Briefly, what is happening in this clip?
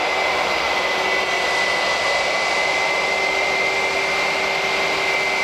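Airbus A319 airliner's jet engines running, a steady loud noise.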